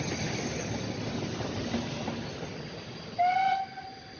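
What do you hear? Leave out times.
Ty42 steam locomotive and its train of old passenger carriages rolling past, the wheels clattering over the rail joints and the noise building as the train comes alongside. The locomotive's whistle sounds two short blasts.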